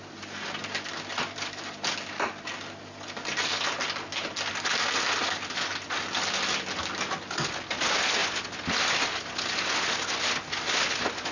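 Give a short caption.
Clear plastic bags and packing crinkling and rustling as they are handled and pulled out of a cardboard box.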